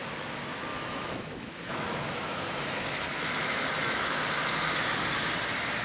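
Steady outdoor rushing noise of traffic on a concrete road bridge over a flooded river, mixed with the flow of the swollen water, with a brief dip about one and a half seconds in.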